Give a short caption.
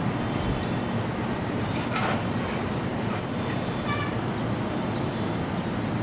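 NJ Transit bi-level commuter train pulling out of the station, its cars giving a steady rumble over the rails.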